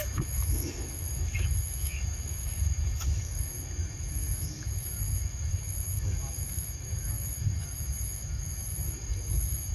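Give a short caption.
Forest insect chorus.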